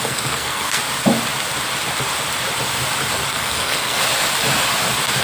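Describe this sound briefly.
Pounded garlic, shallot and ginger paste sizzling steadily in hot oil in a wok, with a few faint clicks along the way. The paste is being fried until it turns golden and fragrant, before the curry powder goes in.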